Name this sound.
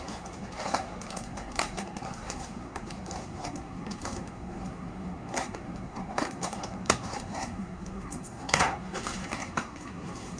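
scissors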